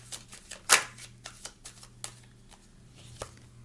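A deck of tarot cards being shuffled in the hands: a quick run of crisp card snaps and flutters. The loudest snap comes about a second in, and the snaps thin out toward the end.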